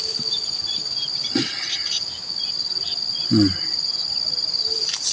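Insects chirring steadily in the grass, a continuous high-pitched drone, with two brief low murmurs of a man's voice about a second and a half and three seconds in.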